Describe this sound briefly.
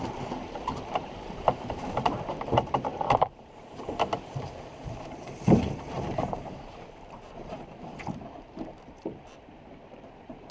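Canoe being worked over a beaver dam.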